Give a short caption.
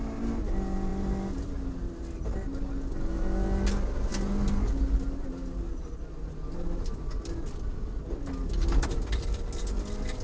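Toyota Corolla Levin's 4A-GE four-cylinder engine revving hard through the gears under rally driving, its pitch climbing and dropping again and again, with a heavy rumble of gravel road noise inside the stripped cabin. Sharp clicks of stones striking the car come in a few clusters.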